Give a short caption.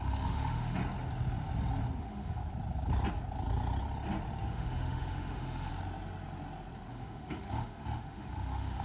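Kubota tractor's diesel engine running under load while its front dozer blade pushes and levels soil, with a few short knocks.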